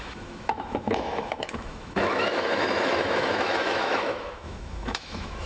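A few sharp clicks and knocks of a metal portafilter being handled, then an espresso grinder runs steadily for about two seconds, grinding coffee beans into the portafilter, and stops.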